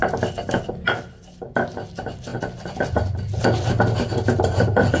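Stone pestle grinding and scraping spice paste in a stone mortar (Indonesian cobek and ulekan): a run of irregular knocks and rubs, with a short lull about a second in.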